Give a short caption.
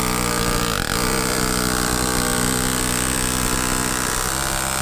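Pneumatic air hammer running continuously as it chisels through the car's sheet-metal quarter panel: a steady, rapid buzzing rattle with an air hiss.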